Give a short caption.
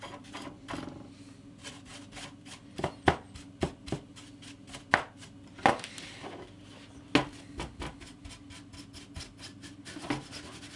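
A soft brush scrubbing dust off the bare circuit board of a GTX 780 graphics card: short scratchy strokes of the bristles over the components, in irregular runs of quick clicks. A steady low hum runs underneath.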